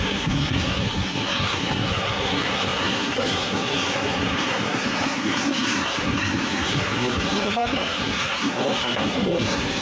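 Meat and bones bubbling and sizzling in oil and broth in a large cast-iron kazan over a wood fire: a steady hiss. Voices come in faintly in the background toward the end, then the sound cuts off suddenly.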